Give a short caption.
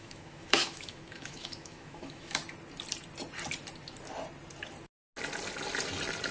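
Chicken pieces being stirred in a wet tomato-yogurt masala with a slotted metal spoon in a metal pot over high heat: wet squelching and scraping.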